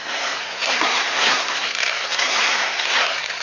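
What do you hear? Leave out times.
Clear plastic packaging crinkling and crackling as it is handled and pulled apart, in a continuous rustle.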